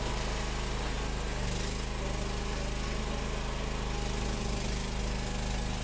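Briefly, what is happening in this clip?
Engine of an EGN EG360 mini skid steer running steadily under work while it scoops and carries a bucket of debris, with a few short knocks along the way.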